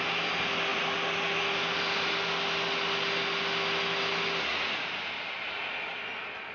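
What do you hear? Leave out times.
Dirt Devil upright vacuum cleaner running steadily with a constant whine.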